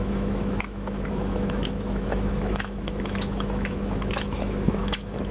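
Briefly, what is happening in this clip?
Close-miked chewing and mouth sounds of people eating chicken reshmi kabab, with scattered small wet clicks. A steady electrical hum runs underneath.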